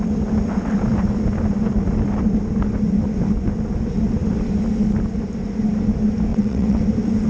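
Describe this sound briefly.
Steady wind rushing over a bike-mounted camera's microphone, mixed with tyre and road noise from a road bicycle riding at racing speed in a pack, under a constant low hum.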